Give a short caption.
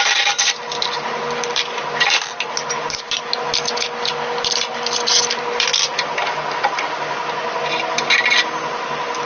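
Metal tools and torque converter parts clinking and knocking against each other as the converter is taken off a Predator 212 engine's crankshaft. Short, irregular metallic clicks and clanks, with a faint steady hum underneath.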